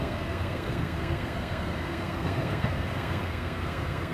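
Steady low rumble of a double-stack intermodal freight train rolling past.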